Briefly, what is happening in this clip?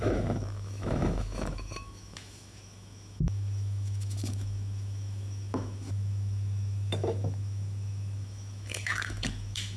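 Ingredients going into a glass mixing bowl: flour poured in with soft rustling.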